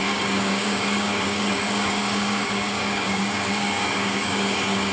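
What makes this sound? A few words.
blender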